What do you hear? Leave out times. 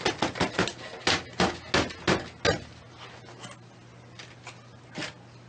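Potting a cactus by hand.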